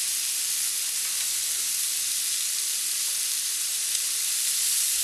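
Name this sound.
sizzling meat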